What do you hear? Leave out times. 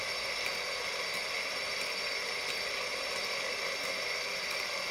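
Honeywell altitude indicator's small drive motor and gear train running, winding the pointer and counter drums down through the altitudes.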